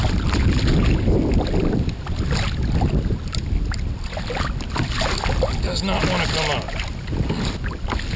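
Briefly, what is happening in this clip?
Wind buffeting the microphone and water washing against a kayak hull on choppy open sea, with a few sharp clicks.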